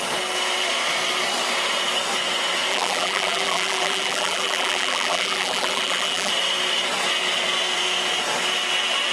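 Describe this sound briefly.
CNC router spindle running steadily with a high whine while a small end mill cuts circles into a wooden sheet.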